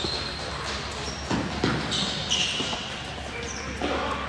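Doubles tennis rally on an indoor hard court: racket hits and ball bounces, a handful of sharp strokes about a second or two apart. Short high squeaks come between them.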